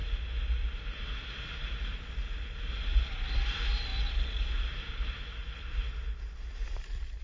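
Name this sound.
skis on snow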